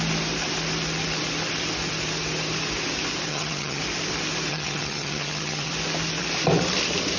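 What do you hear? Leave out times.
Homemade drinking-water-bottle washing machine running: a steady motor hum while a 20-litre bottle spins against a stiff brush in soapy water, scrubbing its outside.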